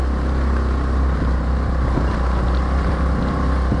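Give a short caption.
Single-cylinder engine of a Honda Activa scooter running steadily under load as it climbs a steep dirt track, with a strong low rumble throughout.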